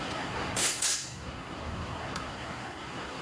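A C-type (C-ring) nail gun fires twice in quick succession, two sharp snaps about a quarter second apart, each with a short hiss, as it drives C-rings to clamp a seat cover to the foam cushion. A small click follows about a second later.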